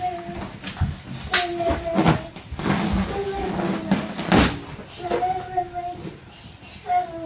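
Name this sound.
child voice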